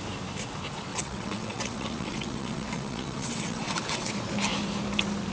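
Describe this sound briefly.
A person chewing a mouthful of burger, with small wet mouth clicks scattered throughout.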